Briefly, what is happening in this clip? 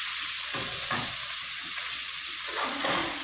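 Vegetables sizzling in hot oil in a steel wok on a gas burner, stirred with a metal ladle that clinks and scrapes against the pan: the sauté stage of the dish.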